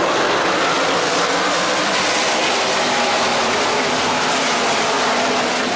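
A pack of NASCAR Craftsman Truck Series race trucks going past together, their V8 engines blending into one loud, dense sound that eases slightly near the end.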